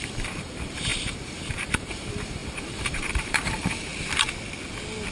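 Tall grass swishing and rustling against legs and the camera as hikers walk through it, with footfalls. Two sharp taps, about three and four seconds in, come from grass stalks hitting the camera; the second is the louder.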